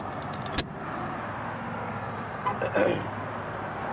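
A few light clicks and then a sharp snap about a second in, from handling the motorcycle's push-button fuel-tank door, over a steady background of vehicle noise.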